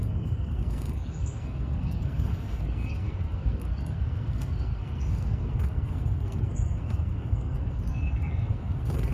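Woodland ambience: a steady low rumble with a few short, faint songbird chirps, one about three seconds in and a couple more near the end.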